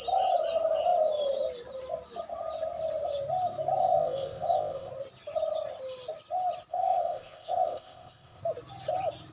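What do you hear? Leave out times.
A caged spotted dove (terkukur) cooing over and over in long runs of calls.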